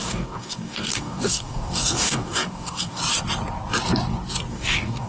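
Origami paper crinkling and rustling as fingers fold and press its creases flat: soft, irregular crackles, a few a second.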